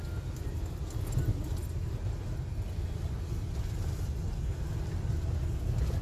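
Steady low rumble of a car driving along, engine and road noise heard from inside the cabin.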